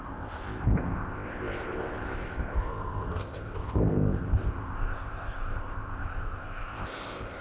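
Heavy diesel vehicle engine running, growing louder through the first few seconds and then holding steady, amid street and construction-site noise.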